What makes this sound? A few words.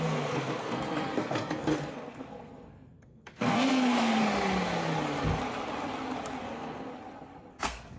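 food processor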